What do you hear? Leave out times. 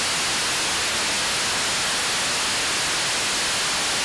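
KSLV-II 7-tonne-class liquid-propellant (LOX/kerosene) rocket engine firing steadily in a long-duration ground hot-fire test: a loud, even rushing noise with no pitch, heaviest in the upper range. It does not change throughout, the sign of steady-state thrust in mid-burn.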